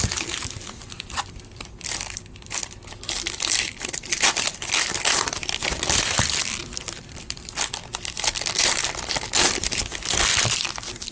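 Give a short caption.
Foil wrappers of Panini NBA Hoops trading card packs crinkling and tearing as the packs are handled and ripped open. It comes in irregular crackly bursts, one after another.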